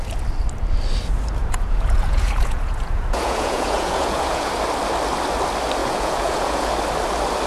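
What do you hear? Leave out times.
River water rushing steadily over a low stone weir and shallow riffles.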